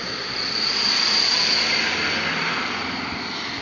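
A van driving past close by on the road: its engine and tyre noise swell to a peak about one and a half seconds in, then fade away.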